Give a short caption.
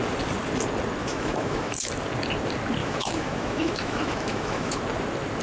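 People eating crunchy food by hand: scattered crisp bites and crunches.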